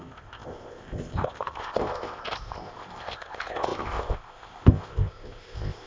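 Water splashing and sloshing around a canoe moving down a river, in irregular bursts, with one sharp knock about five seconds in.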